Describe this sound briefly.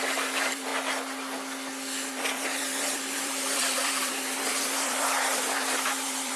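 High-pressure washer jet spraying water against a JCB Fastrac tractor's wheels and bodywork: a loud, steady hiss with a constant hum underneath.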